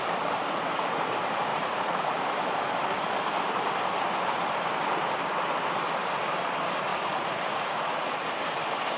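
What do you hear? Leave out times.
Shallow rocky stream rushing over stones and small cascades: a steady, even rush of water.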